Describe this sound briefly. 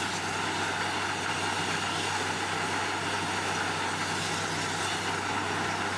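Truck-mounted borewell drilling rig running steadily while it drills, a constant low hum under a loud, even rushing noise.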